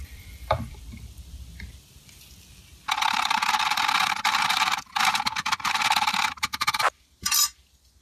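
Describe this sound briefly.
Wire whisk beating a runny flour, vinegar and salt paste in a plastic tub.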